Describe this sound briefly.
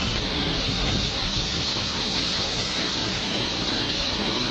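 Whitewater rapids rushing steadily around a kayak in the current, a dense, loud hiss of churning water close to the boat.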